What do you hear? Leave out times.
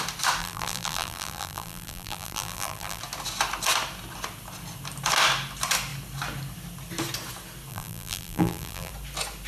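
Light plastic clicks and taps as the cab door of a toy RC truck is opened and a small passenger figure is worked into the cab.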